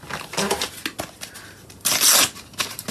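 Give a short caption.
A Panini sticker packet being torn open by hand: faint rustling.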